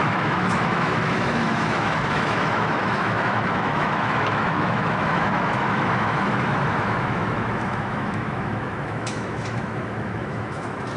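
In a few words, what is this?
air noise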